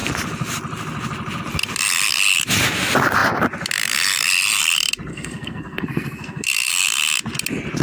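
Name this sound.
fishing reel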